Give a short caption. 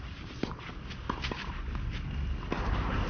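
Footsteps and shoe scuffs on a clay tennis court.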